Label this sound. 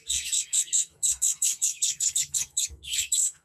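bird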